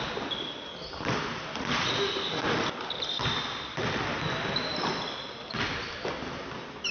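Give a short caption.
Basketballs bouncing on a gym's hardwood court during a shooting drill.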